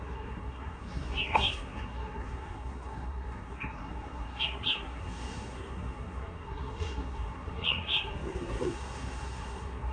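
Ducklings peeping: a few short, high peeps, mostly in quick pairs.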